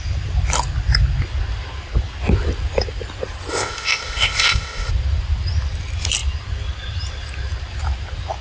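Macaque tearing and chewing crisp leafy greens: scattered sharp crunches and crackles, the loudest about halfway through, over a steady low rumble.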